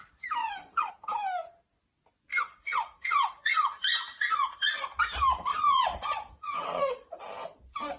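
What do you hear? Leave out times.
Brown spaniel puppy whining: many short, high calls, each falling in pitch, in quick runs broken by two pauses, ending in a few longer, louder falling whines.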